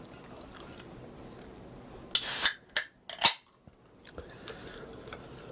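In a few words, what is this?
soda pour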